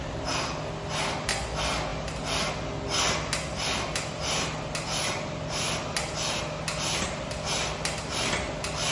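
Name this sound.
breathing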